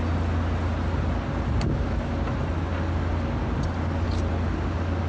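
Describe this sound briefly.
Steady low electrical hum of a band saw blade butt welding machine.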